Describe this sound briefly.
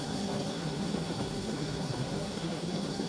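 A pot of beef and pork sinigang broth at a rolling boil on the stove: a steady rushing, bubbling noise.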